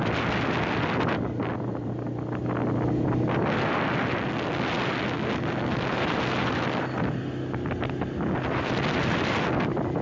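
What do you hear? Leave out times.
ATV engine running steadily as it rides along a dirt trail, a low steady hum under heavy wind buffeting on the microphone. The wind noise drops back in stretches, letting the engine hum come through more plainly.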